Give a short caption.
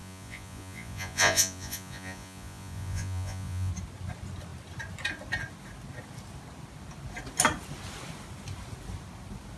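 Small metal parts clinking as a muffler and its bolts and lock washers are fitted to an exhaust manifold flange by hand: a few scattered light clicks and taps.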